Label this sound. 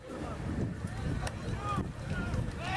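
voices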